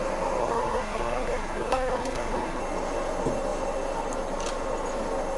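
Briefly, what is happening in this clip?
Steady machine hum with a faint steady tone, from the equipment in a CT scanner room. A few faint clicks come from the contrast bottle and power-injector syringe being handled.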